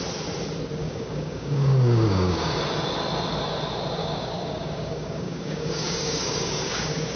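A woman's faint, audible yoga breathing: a soft breath at the start and another near the end, with a short low sigh falling in pitch about one and a half seconds in.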